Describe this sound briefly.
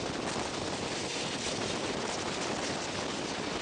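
Steady rush of wind on the microphone held out of the window of a moving steam-hauled passenger train, over the train's running noise.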